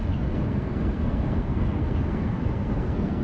Mid-Town Belvedere, Baltimore, MD, USA - Toot Toot!
CSX Freight train passing recorded with H4n Zoom
13 November, 14:30